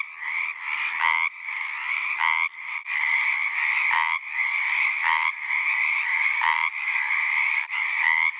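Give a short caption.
Chorus of Pacific tree frogs: many males giving their mating calls at once, overlapping into a loud, continuous pulsing din.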